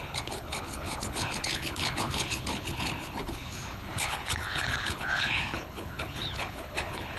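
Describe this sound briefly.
Wooden stylus scratching quick back-and-forth hatching strokes into black-coated rainbow scratch-art paper, a faint dry rasping made of many short strokes in a row.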